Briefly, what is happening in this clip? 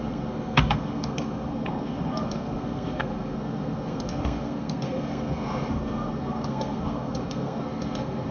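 Irregular, scattered clicks of a computer keyboard and mouse, over a steady low hum.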